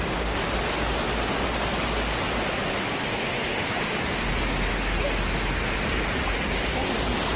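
Steady rush of a waterfall and rocky cascades, an even roar of falling water at a constant level. A low rumble on the microphone drops out briefly in the middle.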